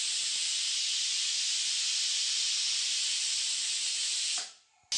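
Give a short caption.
Surya Accent aluminium pressure cooker whistling: steam hisses loudly out from under the weight valve in two long whistles.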